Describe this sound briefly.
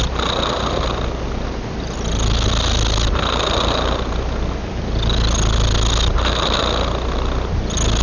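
Domestic cat purring steadily.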